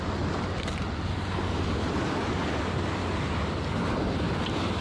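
Low surf breaking and washing up on a sandy beach, with wind buffeting the microphone.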